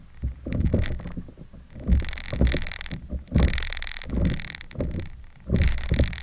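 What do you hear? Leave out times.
Small waves slapping and splashing against the nose of a stand-up paddleboard as it is paddled through choppy water: an uneven run of low thumps with bursts of splashy hiss.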